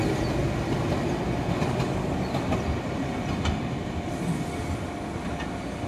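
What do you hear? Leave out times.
Keihan 600-series high-floor tram running on the track.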